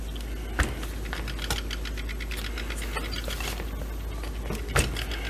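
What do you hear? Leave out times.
Plastic chainsaw housing parts being handled and fitted together by hand: scattered light clicks and scrapes.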